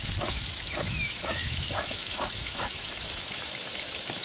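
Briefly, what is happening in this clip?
Steady hiss of flowing water.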